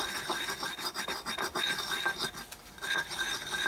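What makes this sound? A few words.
mortar and pestle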